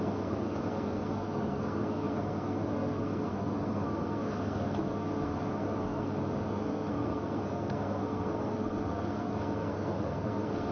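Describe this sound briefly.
A motor running steadily.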